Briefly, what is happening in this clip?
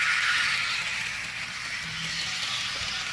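Model train running around a loop of track.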